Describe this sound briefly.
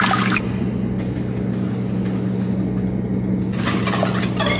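Wire balloon whisk beating eggs in a glass bowl, clattering and scraping against the glass in two long spells, after a few scattered knocks and taps. A steady low hum runs underneath.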